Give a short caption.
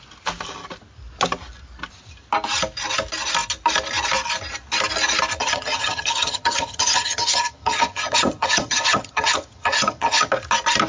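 Machete on a green bamboo culm.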